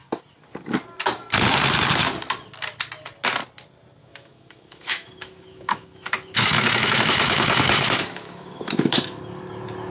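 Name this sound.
impact wrench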